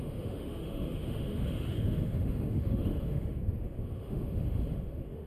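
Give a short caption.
Wind buffeting the microphone of a camera carried by a paraglider pilot in flight.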